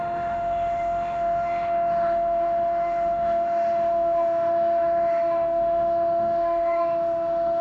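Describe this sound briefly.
Spanish-language football commentator's goal call.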